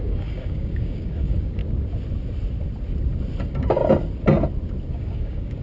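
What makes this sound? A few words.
wind noise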